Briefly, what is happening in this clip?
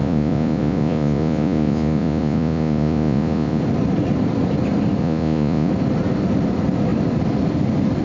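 Steady roar of a jet airliner's engines and rushing air, heard from inside the passenger cabin during the climb after takeoff.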